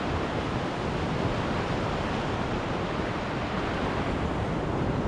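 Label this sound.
ocean waves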